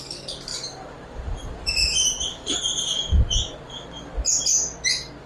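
Lovebirds in their breeding cages chirping: short, sharp, high calls in clusters, several birds at once, with a few soft low thumps underneath.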